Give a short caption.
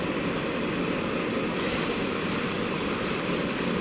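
Tomato sauce boiling and sizzling in a nonstick wok with fried tofu, a steady bubbling hiss.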